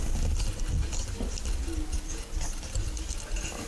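Handling noise from a hand-held camera being turned: an uneven low rumble with a few faint clicks and knocks.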